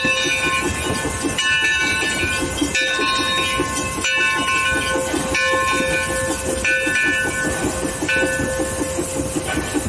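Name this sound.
steam locomotive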